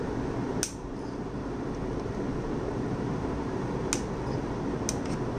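Steady fan-like background noise with three sharp clicks, about half a second in, then twice more about a second apart near the end, from a small metal device being handled.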